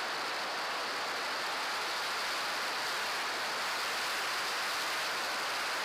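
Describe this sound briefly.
Airflow rushing over a model glider's onboard camera in flight: a loud, steady rush of wind noise on the microphone.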